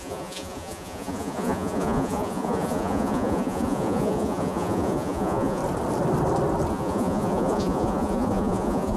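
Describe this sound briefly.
Heavy rain hissing steadily under long rumbles of thunder.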